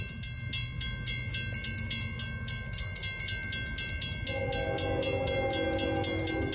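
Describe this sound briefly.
Railroad crossing bells start ringing rapidly as the crossing activates, and keep ringing steadily. An approaching freight's lead locomotive, a GE AC45CCTE, blows its horn in the long, long, short, long grade-crossing pattern.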